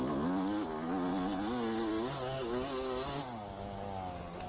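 Suzuki RM250 two-stroke motocross engine under way, its pitch rising and falling again and again with the throttle. It drops off about three and a half seconds in.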